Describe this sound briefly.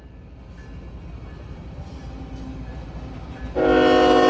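Union Pacific diesel locomotive air horn sounding two blasts.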